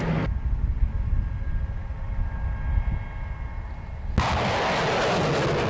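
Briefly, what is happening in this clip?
Rocket launch from an M270 Multiple Launch Rocket System.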